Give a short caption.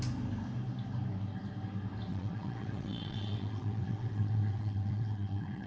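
LG DirectDrive front-loading washing machine tumbling a small load during the wash.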